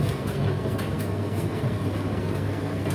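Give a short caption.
Indesit IDC8T3 condenser tumble dryer running mid-cycle: a steady low hum and drum rumble, with scattered light clicks throughout.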